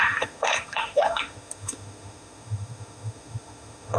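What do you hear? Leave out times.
Stretchy rubber hamburger squeeze toy squelching as hands squeeze and pull it.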